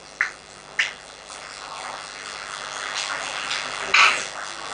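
A few sharp clicks from a smartphone being tapped and handled, two light ones in the first second and a louder one about four seconds in, over a faint steady background hiss.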